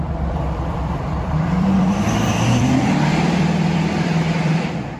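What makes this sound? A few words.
truck engine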